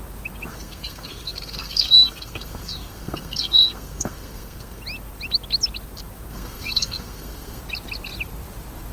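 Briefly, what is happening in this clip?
European goldfinches singing and calling: a continuous high, fast twittering with buzzy trills, and several louder notes standing out now and then.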